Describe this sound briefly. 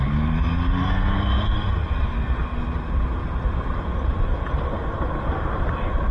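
Steady city street traffic noise, with one vehicle accelerating.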